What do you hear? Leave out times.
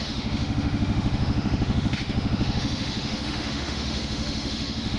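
Engine-driven circular saw bench ripping a teak plank. The engine runs with a steady pulsing beat under the hiss and whine of the blade cutting, and the cutting sound breaks off briefly a few times.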